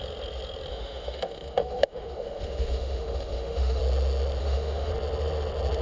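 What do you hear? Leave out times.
Riding a bicycle, heard from a camera on the bike: wind rumbling on the microphone with a steady hum, and scattered knocks and rattles as the bike rolls over the paving.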